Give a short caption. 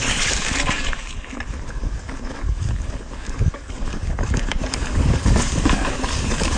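Wind buffeting the camera microphone over the low rumble of a mountain bike rolling fast down a rocky dirt trail, with a few sharp knocks and rattles from the bike.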